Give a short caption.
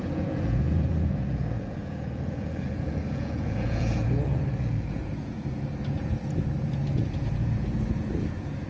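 A wheel loader's diesel engine running as it clears snow.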